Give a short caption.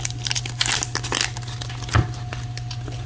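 A foil trading-card booster pack being torn open and its wrapper crinkled.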